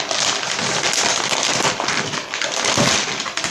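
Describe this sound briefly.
White plastic mailing bag crinkling and rustling as hands grip it and rummage inside, a dense run of quick crackles.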